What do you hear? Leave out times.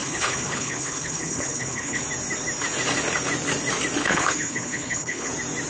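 Hot oil sizzling faintly in a wok as fried breadfruit chips are lifted out with a wire-mesh skimmer, with a few light clinks of the skimmer against the pan.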